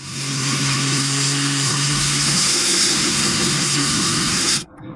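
Cordless jigsaw running at a steady speed as its blade cuts through a flat roof's deck, stopping abruptly near the end.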